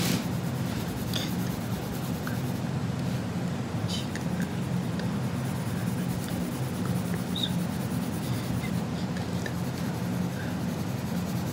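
Colored pencil scratching back and forth on paper as an area is shaded in, over a steady low hum.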